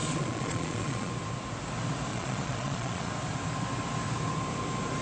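Steady background hiss and hum with a faint, steady high tone, and one light click under half a second in.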